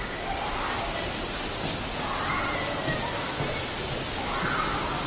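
Indoor water-park hall ambience: a steady rushing noise with distant voices and shouts now and then.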